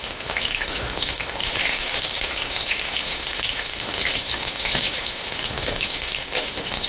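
Pupusas (corn-masa cakes) shallow-frying in hot oil in a skillet: a steady sizzle full of tiny crackling pops as the cakes are turned. The sputter is steam escaping from the moist cakes into the hot oil.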